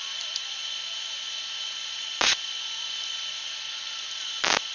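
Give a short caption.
Short, loud welding tacks, about nine, several in pairs, joining a square steel-tube frame.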